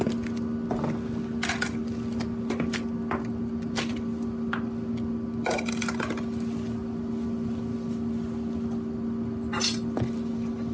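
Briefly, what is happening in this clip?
Metal tongs clinking against a wire grill and a frying pan as chicken is moved onto a charcoal shichirin. Scattered small clicks.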